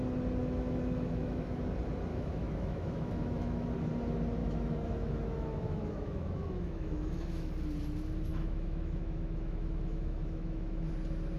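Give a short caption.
Volvo B7TL double-decker bus running on the road, heard from inside the passenger saloon: a steady low engine rumble under several whining tones from the engine and its cooling fan.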